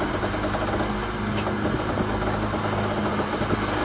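A catamaran's engine running steadily, a low hum under a fast, even mechanical clatter.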